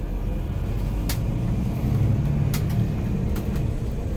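Volvo B11R coach on the move, heard from inside the front crew cabin: a steady low rumble of its diesel engine and road noise. A few brief clicks sound over it.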